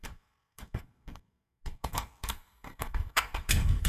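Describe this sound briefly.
Hands handling and pressing together printed 3D puzzle pieces.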